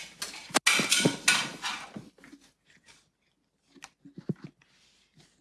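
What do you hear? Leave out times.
Microphone handling noise.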